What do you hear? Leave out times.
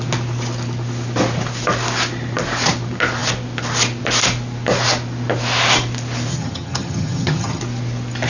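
Plastic spreader scraping and smoothing thick methyl cellulose paste across damp Thai mulberry paper in short strokes, working the paste evenly into the paper.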